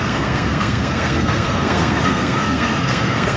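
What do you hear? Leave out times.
Passenger train running: a steady, loud rumble of the moving coach with wheel and rail noise, heard from on board.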